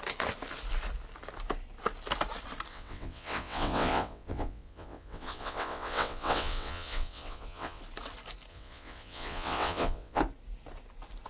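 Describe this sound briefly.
Clear plastic shrink-wrap crinkling and tearing as it is pulled off a box of trading cards by hand, in irregular rustling bursts.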